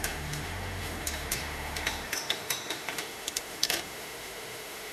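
Eggplant and peppers sizzling in a wok while two wooden spatulas toss them, with quick clicks and knocks of wood against the pan that get busier toward the middle. The knocking stops about four seconds in, leaving the steady sizzle.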